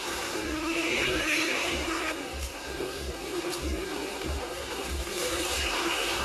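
Karcher Puzzi 10/1 spray extractor's vacuum motor running with a steady whine while its hand upholstery nozzle is drawn over cloth seat fabric. The suction hiss grows louder twice: about a second in, and again near the end.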